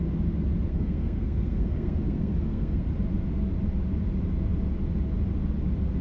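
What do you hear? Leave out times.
Steady low rumble and hum of a Boeing 737-800's CFM56 engines heard from inside the cabin while the airliner taxis.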